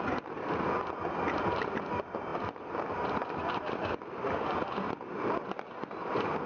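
New Year firecrackers and fireworks going off all over a city: a dense, unbroken crackling and popping from many distant explosions at once.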